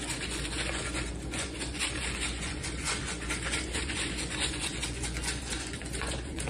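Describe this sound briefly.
Dry onion soup mix shaken from its paper packet onto raw chicken drumsticks.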